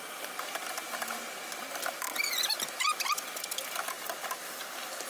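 Steady hiss of a stainless stockpot of water boiling on a burner. A little past one and a half seconds in comes a burst of clatter and squeaky metal-on-metal scraping at the pot, lasting about a second.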